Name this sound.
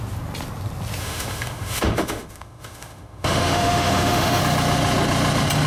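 van engine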